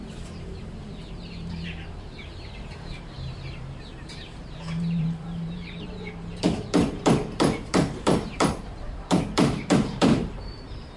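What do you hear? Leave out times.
Chickens clucking and chirping in the background.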